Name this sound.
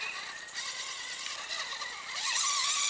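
RC truck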